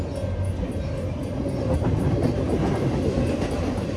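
Double-stack intermodal container cars of a CN freight train rolling past at speed, steel wheels running over the rails in a steady loud rumble that swells slightly midway.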